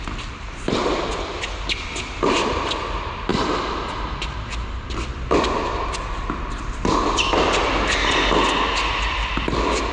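Tennis balls being hit with rackets and bouncing on an indoor court: sharp hits come about every second or so and echo in the large hall. Shoes shuffle on the court surface between the hits.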